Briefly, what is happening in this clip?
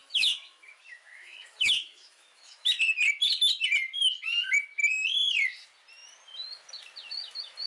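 Oriental magpie-robin of the black-bellied Bornean form (kacer wulung) singing.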